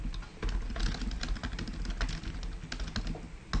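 Typing on a computer keyboard: an irregular run of quick keystroke clicks as a line of code is entered, over a steady low hum.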